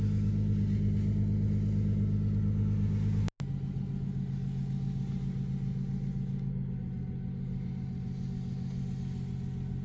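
Nissan Z's V6 engine idling steadily, heard from inside the cabin. About three seconds in, the sound breaks off for an instant, then carries on a little quieter.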